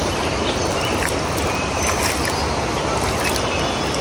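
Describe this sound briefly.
Steady rushing of river rapids, with a few faint clicks.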